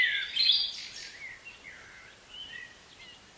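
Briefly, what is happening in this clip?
A bird singing in bouts of quick, varied chirping notes.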